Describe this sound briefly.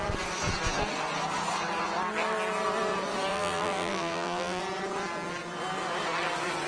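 Several two-stroke racing kart engines buzzing around the circuit, their overlapping pitches rising and falling as the karts accelerate and brake through the corners.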